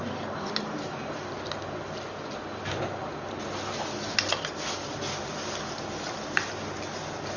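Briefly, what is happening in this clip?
Steel spoon stirring sliced onions and curd in a steel bowl.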